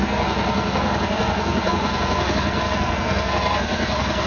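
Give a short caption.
Yamaha RMAX 1000 side-by-side's parallel-twin engine idling steadily.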